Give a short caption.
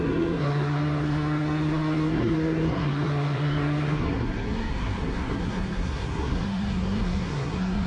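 Racing motorcycle engine at full track pace over heavy wind rush.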